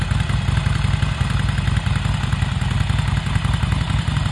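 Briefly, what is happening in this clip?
Harley-Davidson XL1200R Sportster's 1200 cc air-cooled V-twin idling steadily, a dense low pulsing exhaust note that holds even throughout.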